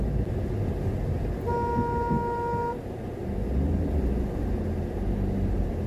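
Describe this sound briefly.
Car driving along city streets, a steady low engine and road rumble.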